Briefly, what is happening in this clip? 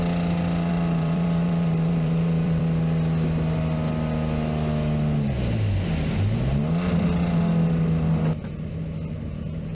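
Subaru race car's engine heard from inside the stripped cockpit, held at high revs with a nearly steady note.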